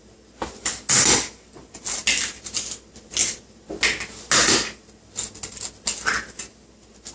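Eggs being cracked into a small glass bowl: a series of short, sharp cracks and taps of shell, the two loudest about half a second in and about four seconds in.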